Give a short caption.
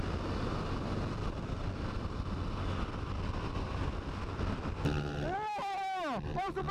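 Motorcycle riding at road speed, heard from the rider's position: steady engine and rushing wind noise.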